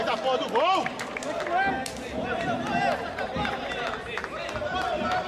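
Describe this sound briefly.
Players and spectators calling and shouting on and around a seven-a-side football pitch.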